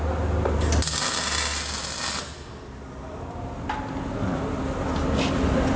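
Electric welding arc hissing for about a second and a half as a short weld is laid on a steel motorcycle frame tube, after a low steady hum.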